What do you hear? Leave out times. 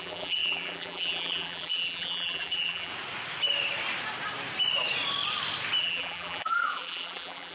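Outdoor insect and bird chorus.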